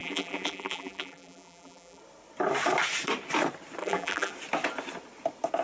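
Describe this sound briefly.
Hard plastic casing of a Rowenta bagless canister vacuum cleaner knocking, clicking and rubbing as it is turned over in the hands.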